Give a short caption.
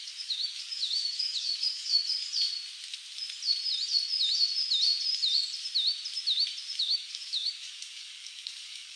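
A small songbird singing faint, high-pitched phrases of rapid repeated notes.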